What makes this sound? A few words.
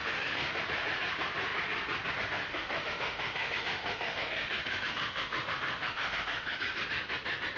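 train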